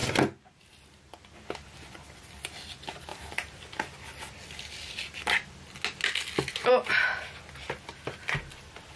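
Flexible silicone cake mould being bent and peeled away from a cured epoxy resin disc: faint scattered clicks, rubbing and crinkling as it releases. A short vocal exclamation sounds about six and a half seconds in.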